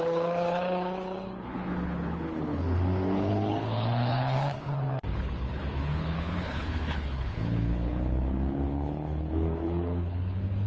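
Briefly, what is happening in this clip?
A string of modified Japanese performance cars, among them a Mazda MX-5, a Lexus IS and an R34 Nissan Skyline, accelerating away one after another. Their engines rise in pitch in repeated pulls, each broken off by a gear change.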